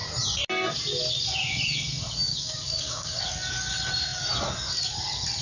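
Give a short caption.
Chickens clucking with small birds chirping in the background, fairly faint.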